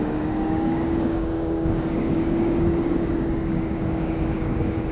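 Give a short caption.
Motorcycle engine pulling hard at speed.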